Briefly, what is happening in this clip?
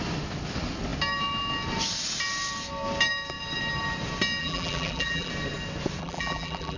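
Replica 4-4-0 steam locomotive Leviathan moving slowly.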